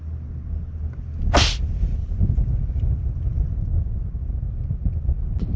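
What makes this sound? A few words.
cat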